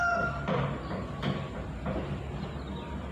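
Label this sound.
rooster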